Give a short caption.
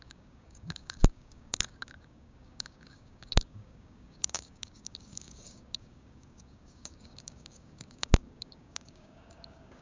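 Irregular sharp clicks and taps close to the microphone, a dozen or so spread unevenly, over a quiet background.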